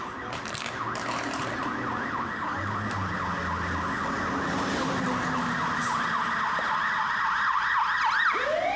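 Fire engine siren growing louder as the engine arrives: a fast warbling wail, then near the end a siren winding up in a rising wail.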